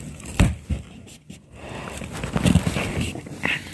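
Knocking and rustling inside a cardboard box: one sharp knock against the cardboard about half a second in, then softer bumps and rustling of hands and blankets against the box walls.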